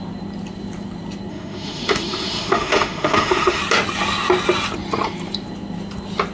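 Plastic hand-cranked vegetable spiralizer being worked with a carrot in it. About one and a half seconds in comes a run of sharp plastic clicks over a crisp scraping, lasting about three seconds, then a few single clicks.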